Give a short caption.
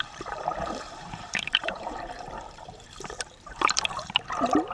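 Pool water splashing and gurgling close around the camera.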